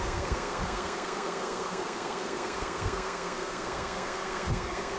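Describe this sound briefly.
A swarm of honey bees buzzing in a steady hum while it moves into a nucleus hive, with part of the swarm still clustered outside the entrance.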